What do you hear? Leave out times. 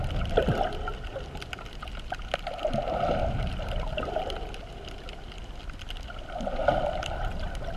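Muffled underwater water movement heard through a GoPro's waterproof housing.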